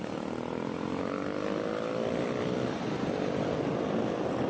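Small motorbike and scooter engines accelerating, their pitch climbing steadily for about three seconds and then holding, over steady road and wind rush.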